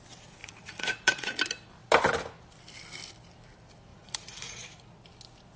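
Handling of a cardboard box and a glass jar of placenta capsules: a run of small clicks and clinks about a second in, a louder rattle just after two seconds, and one sharp click a little past four seconds.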